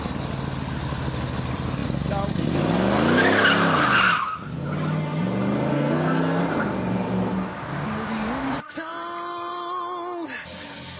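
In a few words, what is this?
car engine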